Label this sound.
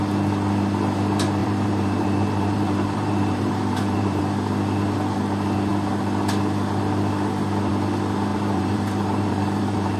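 washing machine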